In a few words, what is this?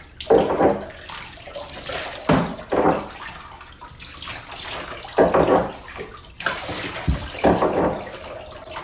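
bathwater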